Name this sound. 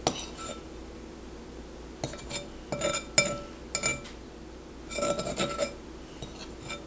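glass bowl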